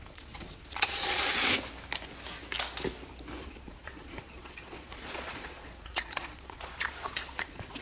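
Close-up biting and chewing of crispy dakgangjeong, Korean glazed fried chicken, with scattered sharp crunches that come thickest in the second half. A louder noisy rush comes about a second in.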